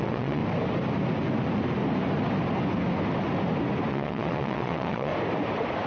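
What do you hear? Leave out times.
Hydrophone recording of melting glacier ice underwater: a steady, dense rushing noise with no distinct events.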